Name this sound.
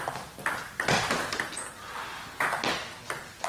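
table tennis ball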